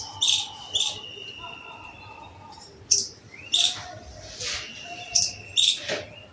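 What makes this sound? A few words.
chirps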